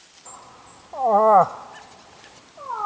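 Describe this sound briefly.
A hunter's imitation of a cow moose call, voiced through hands cupped at the mouth to lure a bull. Two nasal calls.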